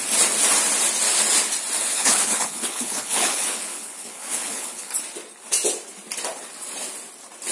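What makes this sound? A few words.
rustling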